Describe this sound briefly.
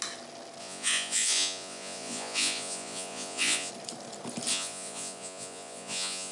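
Black ladle scraping and knocking against a stainless-steel wok while chicken pieces are stirred and turned in thick sambal sauce: a run of irregular clicks and taps.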